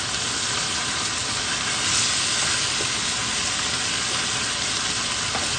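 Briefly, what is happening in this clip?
Flaked salted fish and onions sizzling in oil in a metal pan, stirred with a wooden spoon. The steady sizzle is broken by a few sharp knocks of the spoon against the pan.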